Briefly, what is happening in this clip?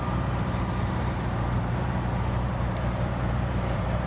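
Diesel engine of a cable excavator running steadily as its lattice boom swings and lowers, with a low engine hum throughout.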